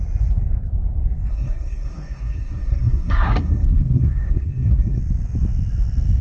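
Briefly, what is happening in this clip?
Wind buffeting the microphone in gusts, over the faint, high, steady whine of a radio-controlled model Cessna's motor flying overhead. A few short knocks break through.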